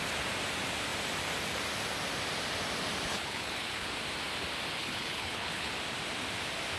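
Steady rush of falling water from Nachi Falls, a tall single-drop waterfall plunging onto rock, heard as an even, unbroken hiss.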